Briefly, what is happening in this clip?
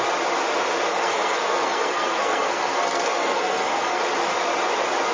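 Cordless drill with a bit, run in five short bursts to drill a broken plastic piece out of a windshield washer nozzle. Each burst spins up into a high whine.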